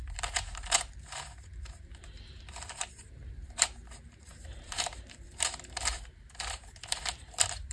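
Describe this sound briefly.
Plastic Fisher cube (a 3x3x3 shape-mod twisty puzzle) being turned by hand: layers clicking and clacking as they snap round, in irregular flurries with short pauses between them.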